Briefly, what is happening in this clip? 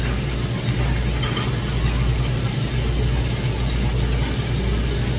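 A steady low hum under an even hiss as pork belly and squid cook on a hot tabletop griddle.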